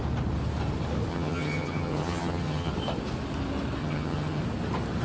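Matador ME210LC-1 crawler excavator's diesel engine running steadily under load while it digs in a trench. Two brief high squeals come through, about one and a half seconds in and again about three seconds in.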